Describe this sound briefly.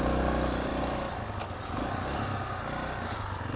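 Yamaha XT250's air-cooled single-cylinder engine pulling the bike up a soft sand hill.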